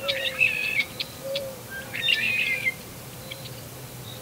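Small birds chirping and twittering faintly: one bout of high calls near the start, another about halfway through, and a few single chirps between, over a low steady hum.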